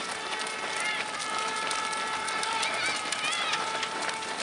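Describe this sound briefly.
Footsteps of many runners slapping on wet asphalt as a big pack passes, with indistinct voices mixed in. A steady high tone runs underneath throughout.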